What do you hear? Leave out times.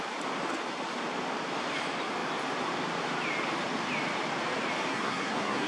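Steady hiss of outdoor forest ambience, slowly growing louder.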